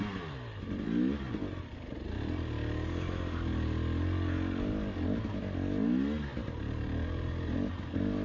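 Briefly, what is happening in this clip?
2021 Husqvarna TE300i single-cylinder two-stroke dirt bike engine revving up and down continuously as the bike is ridden, with intermittent clatter.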